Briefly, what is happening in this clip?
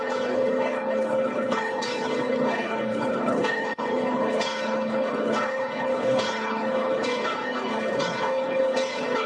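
Church bells ringing in a continuous peal, struck in a steady, even run with the tones ringing on between strokes.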